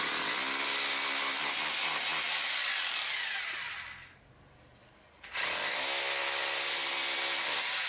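A corded power drill boring into the wall in two runs of about four seconds each, with a short pause between them. Its motor hum rises in pitch as it spins up and falls away as each run stops.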